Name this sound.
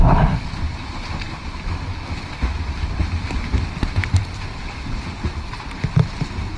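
swimming splash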